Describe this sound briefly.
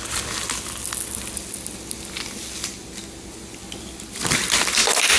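Hands squeezing, stretching and folding a large glob of glossy slime, giving wet, clicky crackling and popping as air pockets burst. The crackles come in clusters, die away to a quiet stretch.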